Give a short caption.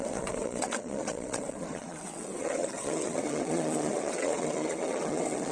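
Skateboard wheels rolling on rough concrete.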